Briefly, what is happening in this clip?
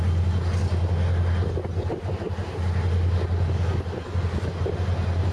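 Freight train of enclosed autorack cars rolling steadily past, with heavy wind buffeting the microphone as a loud low rumble.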